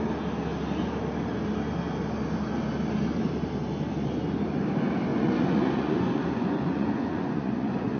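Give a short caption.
Caterpillar 320D hydraulic excavator's diesel engine running steadily under working load, with its hydraulics working the boom and bucket.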